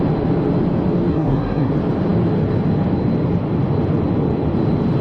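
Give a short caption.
Cereal flake processing line running: an even, steady machinery noise from the dryer's electric motors and blowers.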